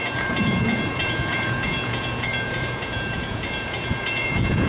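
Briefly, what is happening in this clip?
Diesel freight locomotive's air horn sounding the grade-crossing signal as the train approaches: two long blasts, a short one and a final long one, each louder than the last.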